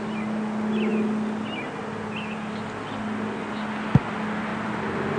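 An engine running steadily with a low, even hum, with a few faint bird chirps in the first half and a single sharp click about four seconds in.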